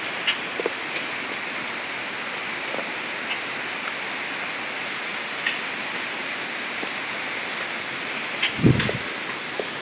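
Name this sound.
rain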